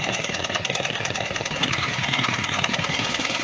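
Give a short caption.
Small Bukh marine diesel engine idling with a steady, rapid knock, running on because it will not shut off; the owner suspects a wire was knocked loose.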